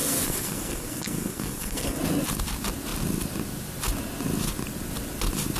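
Domestic tabby cat purring steadily close up, with a few light clicks.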